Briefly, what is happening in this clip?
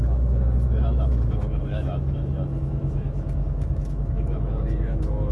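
Bus engine and drivetrain under way, heard from inside the passenger cabin.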